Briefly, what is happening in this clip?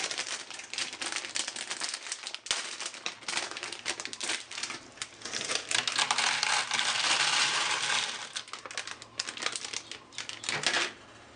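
Dry macaroni poured from a plastic bag into a plastic microwave pasta cooker: a dense rattle of many small pieces hitting the plastic.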